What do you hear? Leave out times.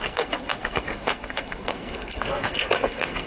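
Close-miked eating of zhajiangmian, thick noodles in black bean sauce: several long wet slurps of noodles.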